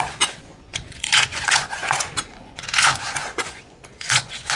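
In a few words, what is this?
leaves tearing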